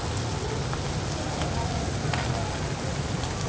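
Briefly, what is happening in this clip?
Fish deep-frying in hot oil in a wok: a steady sizzle with scattered sharp pops and crackles, over a low steady rumble.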